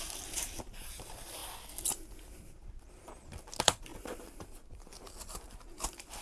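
A corrugated cardboard LP mailer being opened by hand: cardboard flaps tearing loose, rustling and scraping, with several sharp snaps, the loudest about three and a half seconds in, as vinyl records are slid out.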